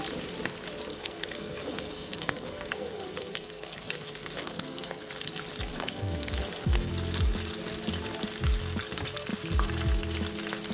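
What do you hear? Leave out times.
Flour-coated chicken pieces shallow-frying in hot oil in a pan: a steady, dense sizzle and crackle of spitting oil.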